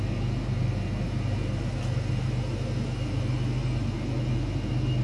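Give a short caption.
A steady low electrical or mechanical hum from the running bench equipment.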